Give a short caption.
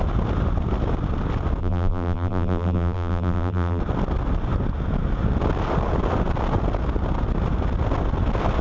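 Car driven at speed on a race circuit, heard through a microphone mounted outside on the door: a steady rush of wind buffeting the microphone over engine and tyre noise.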